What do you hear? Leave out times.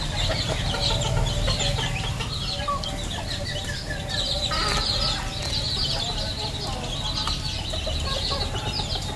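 Red junglefowl clucking, with short rising and falling calls, over a dense, steady chatter of high chirps.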